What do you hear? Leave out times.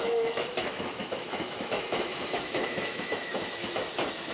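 Electric train braking: its VVVF inverter and traction motors whine in several tones that fall slowly in pitch.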